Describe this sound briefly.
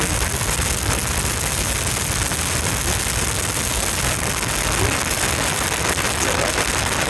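Wind buffeting the camera microphone through the open window of a moving car: a steady, even rush of noise.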